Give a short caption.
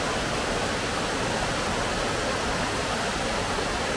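Waterfall: water pouring over the shallow rim of a rock cascade, a steady rushing.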